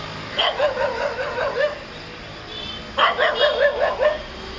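A dog yelping in two bouts of quick, wavering cries, each about a second long, the first about half a second in and the second about three seconds in.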